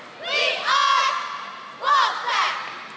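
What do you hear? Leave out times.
Cheerleading squad shouting a chanted cheer in unison, a string of short loud yells, with spectators yelling and cheering along.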